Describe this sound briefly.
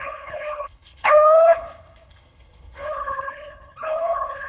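Rabbit-hunting hounds baying in the woods.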